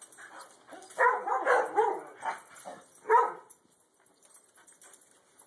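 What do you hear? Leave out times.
Dogs at play, barking and vocalising in short loud bursts amid scuffling.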